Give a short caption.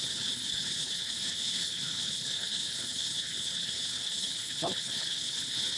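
Steady high-pitched drone of insects, with four brief sharp sounds standing out.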